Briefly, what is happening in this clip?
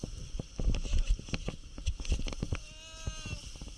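Rushing, splashing water on a plastic water slide as a rider slides down, with frequent thumps and knocks close to the camera.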